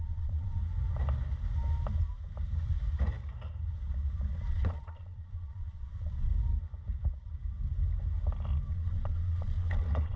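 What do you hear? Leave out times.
Heavy wind buffeting on the boat-mounted camera's microphone while a Flying Phantom foiling catamaran sails fast, easing briefly a few times. Scattered sharp knocks come through, more than a dozen across the stretch.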